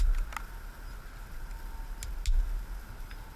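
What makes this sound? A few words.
twig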